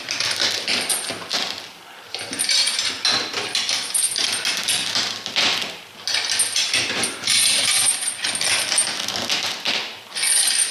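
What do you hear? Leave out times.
A strip of rubber tearing off the carcass of an Omsk OI-25 truck tyre as it is pulled away by a clamp.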